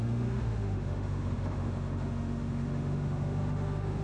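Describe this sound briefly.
Engine of an open three-wheeled roadster driving on rutted snowpack.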